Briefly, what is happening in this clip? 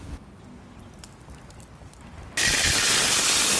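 Dried chillies, star anise and cinnamon frying in hot oil in a wok.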